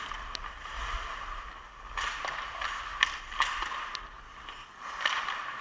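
Ice hockey skates scraping and carving on the ice, with a scattering of sharp clacks from sticks and puck during play.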